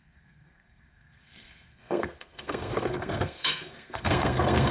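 Wheeled jack carrying a driveshaft rolled across a concrete floor, its casters grinding and the metal rattling and clattering. The clatter starts about two seconds in, after a near-silent start.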